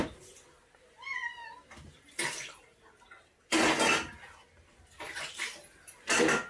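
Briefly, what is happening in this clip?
Dishes and silverware clattering as they are handled at a kitchen sink, in a series of separate clinks and knocks.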